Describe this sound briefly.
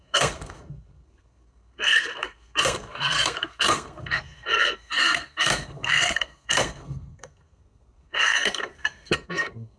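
Slide-hammer bearing puller being worked hard.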